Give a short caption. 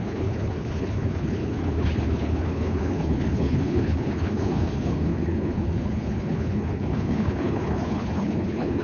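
Mixed freight train cars (tank cars, boxcars, hoppers) rolling past on steel wheels: a loud, steady rolling noise of wheels on rail.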